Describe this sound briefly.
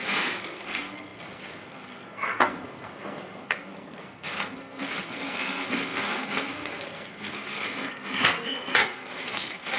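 Plastic bag wrapping crinkling and rustling as small speakers are unwrapped by hand, with irregular knocks and clicks as the speakers are handled and set down.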